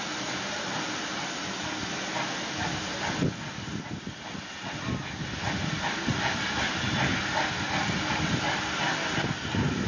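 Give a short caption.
Steam locomotive working.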